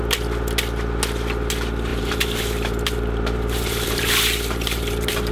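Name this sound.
oyster bag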